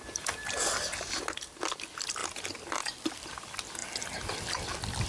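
Close-up eating sounds: wet chewing of braised sea squirt, with sharp clicks of chopsticks and utensils against the dishes scattered throughout.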